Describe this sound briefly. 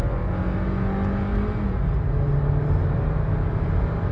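VW Polo 1.2 TSI turbocharged four-cylinder engine at full throttle, heard from inside the cabin, pulling hard from a standing start.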